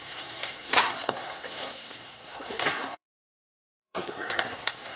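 Hands squeezing and kneading raw ground meat mixed with seasonings in a bowl: irregular wet squishes and slaps, the loudest about a second in. The sound cuts out completely for about a second near the middle.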